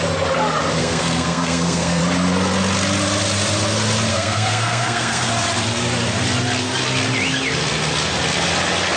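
Several racing trucks' big diesel engines running hard as the trucks pass close by in a pack through a corner, their engine notes overlapping and shifting slowly in pitch.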